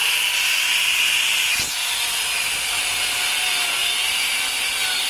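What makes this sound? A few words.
angle grinder chainsaw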